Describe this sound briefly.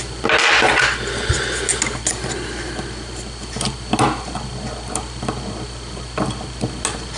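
Hook pick working the pins of a euro profile cylinder lock held under tension: faint, irregular metallic ticks and scrapes.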